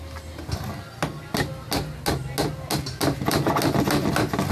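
Hammer tapping a small nail into the corner of a sabino-wood picture frame: about a dozen sharp, quick strikes at roughly three a second, beginning about a second in.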